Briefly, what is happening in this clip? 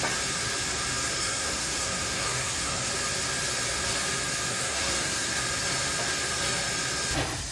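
Standing 1901 steam locomotive hissing steadily as steam vents from its boiler, with a thin steady tone over the hiss.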